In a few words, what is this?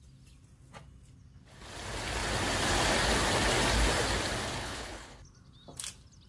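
blender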